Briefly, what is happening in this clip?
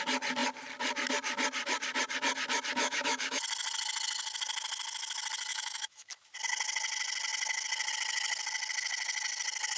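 Hand saw cutting into a wooden log.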